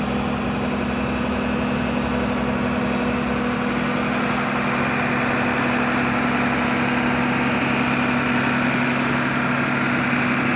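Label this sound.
tractor engine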